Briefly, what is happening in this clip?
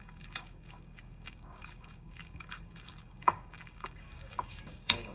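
Metal spoon mashing and stirring soft cooked squash in a ceramic bowl: a run of light scrapes and clicks of the spoon against the bowl.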